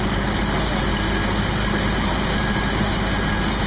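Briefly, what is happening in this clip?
An engine running steadily at a constant speed, with an unchanging low hum.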